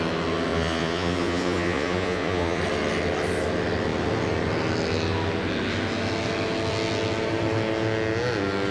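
Racing underbone motorcycles with open exhausts, several engines running at once around the circuit as a steady drone; one pitch rises and dips about eight and a half seconds in.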